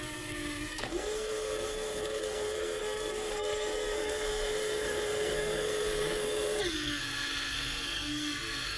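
Small electric drive motor of a model cable car whining steadily. Its pitch steps up sharply about a second in, holds, and drops back near seven seconds.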